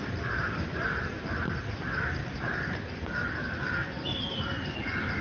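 A crow cawing over and over, about two caws a second. Near the end a thin, falling whistle from another bird joins in. Two sharp clicks come in the middle.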